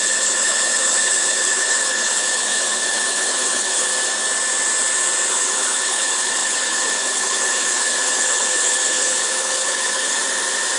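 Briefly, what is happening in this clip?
Glass ring saw running and cutting through textured art glass: a steady motor whine over the hiss of the diamond blade grinding through the glass.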